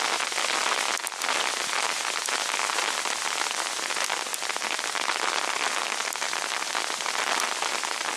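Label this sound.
rain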